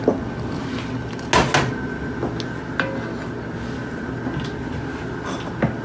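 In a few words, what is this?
dishes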